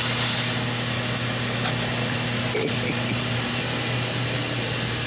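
Steady low electrical hum, with a few faint short sounds about two and a half seconds in.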